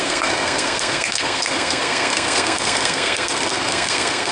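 Open wood fire with burning bamboo sticks crackling: a steady hiss with a handful of sharp pops in the first half.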